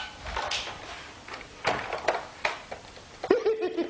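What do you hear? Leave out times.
Scattered light knocks and clicks of people moving about a room.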